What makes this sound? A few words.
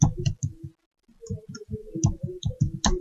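computer keyboard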